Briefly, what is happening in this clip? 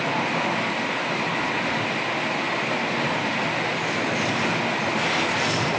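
Inside a JR Kyushu 103 series electric train's motor car at running speed: a steady rumble with wheels clicking over rail joints.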